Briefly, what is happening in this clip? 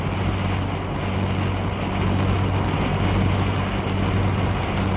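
A moving vehicle's engine with a steady low hum, over constant road and wind noise.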